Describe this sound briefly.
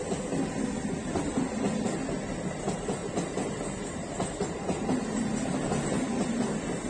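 MEDHA EMU local train's coaches running past at speed, wheels clattering over the rail joints with rapid sharp clicks.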